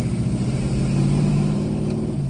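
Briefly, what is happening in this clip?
1970 Dodge Charger's engine heard from inside the cabin, running with a low steady note as the car drives.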